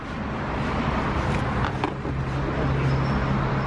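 A motor running steadily nearby, a low hum over a constant background noise that grows louder about two and a half seconds in.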